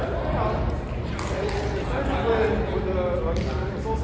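Indistinct voices of people talking in a large reverberant hall, over a steady low rumble.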